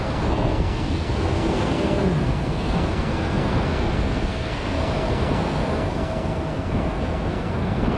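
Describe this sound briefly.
Steady rush of water flowing through a river rapids ride channel around a round raft, with wind on the microphone.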